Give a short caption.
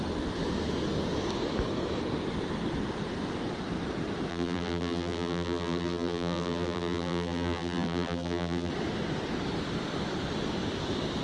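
Steady rush of stream water over stones.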